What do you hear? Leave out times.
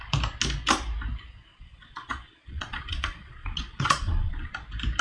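Computer keyboard being typed on in quick, irregular runs of keystrokes.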